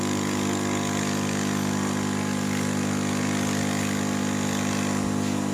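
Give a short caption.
Hot air rework station's blower running steadily, a constant motor hum, as its nozzle heats a water-damaged phone circuit board to burn off carbon and corrosion that may be causing a short.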